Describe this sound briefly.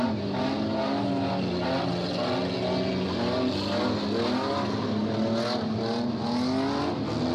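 Several demolition derby car engines revving up and down at once, their pitches rising and falling over one another.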